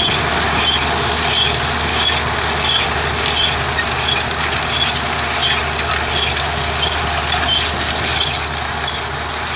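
John Deere 7920 tractor's six-cylinder diesel running steadily under load, pulling a Horsch Joker disc cultivator through the soil. A faint high chirp repeats about every three-quarters of a second. The sound cuts off abruptly near the end.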